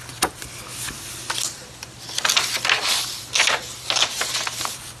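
Paper cards and journal pages being handled: a card slid out and pages turned, giving scattered soft rustles and taps, most of them in a cluster through the middle.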